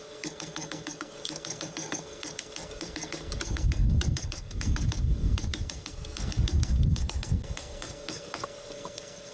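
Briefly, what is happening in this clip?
Wood chisel cutting into a solid wooden post.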